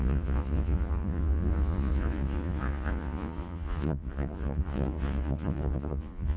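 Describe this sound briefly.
Mountain bike descending a rough trail of wet dirt and rock: continuous tyre noise with the bike's chain and parts rattling and clattering over bumps, and wind rumbling on the camera microphone.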